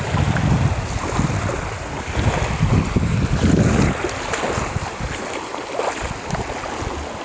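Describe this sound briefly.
Wind gusting over the microphone in irregular low buffets, over small waves lapping in the shallows around a wading group and a beached sailboat.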